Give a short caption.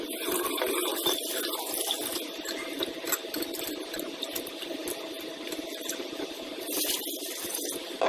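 Rice being washed by hand in a glass bowl in a steel sink: water sloshing and tap water running in spells, with sharp clinks against the glass bowl.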